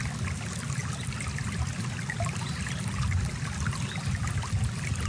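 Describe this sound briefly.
Small forest stream flowing over rocks: a steady low rush of water with faint scattered ticks of trickling.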